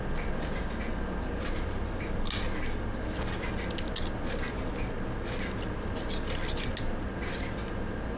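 Scattered light metallic clicks of steel tweezers and a watchmaker's screwdriver against a small quartz watch movement while its plate screws are taken out. The sharpest click comes about two and a half seconds in.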